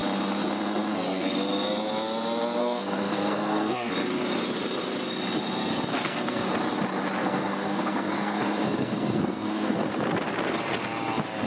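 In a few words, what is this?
dirt bike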